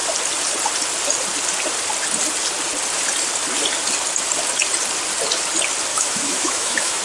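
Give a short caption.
Steady rain: an even hiss with many sharp, irregular drop ticks scattered through it.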